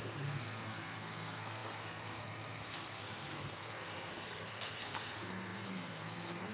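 A steady, unbroken high-pitched whine, like an insect's trill, with faint voices in the background near the end.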